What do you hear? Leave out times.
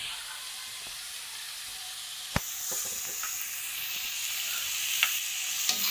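Shredded carrot and cabbage sizzling in hot oil in a metal wok as a metal spatula stirs and scrapes them.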